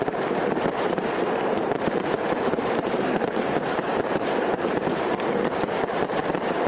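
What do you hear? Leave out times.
Fireworks crackling: a dense, unbroken mass of small pops and crackles running together, loud and steady with no single big bang standing out.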